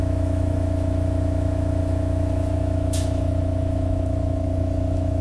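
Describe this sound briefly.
Steady electric hum inside a SEPTA Market–Frankford Line train car.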